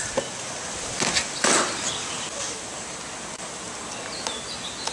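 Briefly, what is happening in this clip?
Handling noises while laying up woven carbon fiber cloth: rustling of the cloth and tape with a few sharp clicks.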